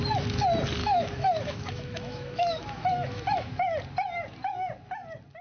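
A dog yapping over and over in short yelps that rise and fall in pitch, about three a second, over the crackle of a fire. It fades out near the end.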